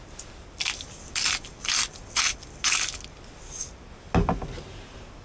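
Salt mill being twisted over a jug: five short grinding crunches, about two a second, followed by a single knock near the end.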